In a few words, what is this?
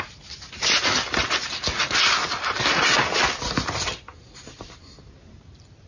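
paper pages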